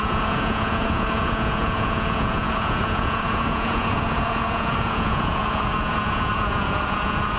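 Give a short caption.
Two-stroke racing kart engine at speed, heard from on board.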